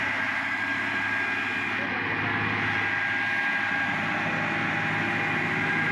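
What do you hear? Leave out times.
Heavy-haul tractor unit's diesel engine running steadily as the long multi-axle trailer rig rolls slowly past, with road and tyre noise.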